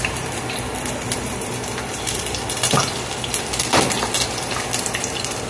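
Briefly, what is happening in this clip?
Battered onion rings deep-frying in a pot of hot oil.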